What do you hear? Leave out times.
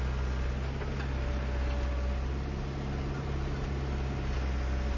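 Diesel engines of a Fiat-Allis wheel loader and a Komatsu excavator running steadily, with scattered knocks and clunks of logs being lifted and set onto the loader's forks.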